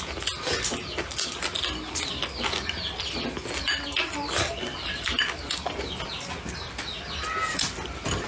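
Eating from a bowl with chopsticks: many sharp clicks and scrapes of the chopsticks against the bowl as rice is shoveled into the mouth, with chewing.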